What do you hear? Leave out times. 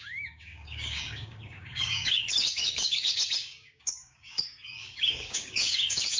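Budgerigars and lovebirds in an aviary calling constantly, a busy run of high-pitched squawks and chirps with a few brief pauses, mixed with wing flapping as birds fly across the cage.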